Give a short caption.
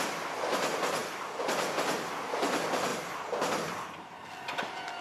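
Kintetsu Minami-Osaka Line electric train passing over a steel girder bridge, its wheels clacking on the rail joints, with typhoon wind buffeting the microphone.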